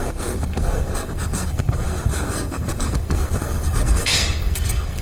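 Bristle brush scrubbing dark oil paint onto canvas: faint, irregular scratchy strokes, with one louder swish about four seconds in.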